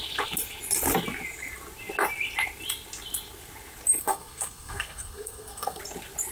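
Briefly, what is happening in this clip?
Red squirrel eating sunflower seeds from a wooden feeder tray: faint, irregular small clicks and crunches of shells being cracked and seeds shifted, with a few sharper cracks now and then.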